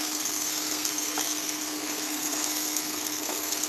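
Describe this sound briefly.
Chopped onion and tomato frying in oil in a non-stick kadai, a steady sizzle, with a metal spatula scraping and tapping the pan as it is stirred; the tomatoes are being fried until soft. A steady low hum runs underneath.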